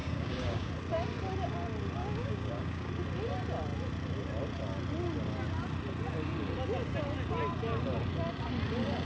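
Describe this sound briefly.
Spectators talking over one another, no single voice clear, over the steady low running of car engines on the field.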